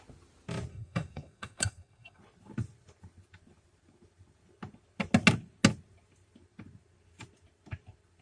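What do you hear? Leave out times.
Scattered clicks, taps and knocks of hands and a screwdriver working on a refrigerator's plastic thermostat housing and its wiring.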